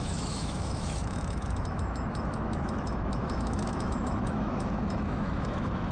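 Fishing reel clicking in quick, irregular runs while a hooked trout is played on the line, over a steady background noise. The clicking is densest in the middle.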